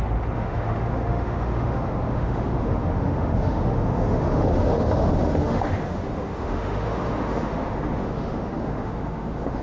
Berlin: Vermessungspunkt Friedel- / Pflügerstraße - Klangvermessung Kreuzkölln ::: 08.05.2012 ::: 16:09
Berlin, Germany, 8 May 2012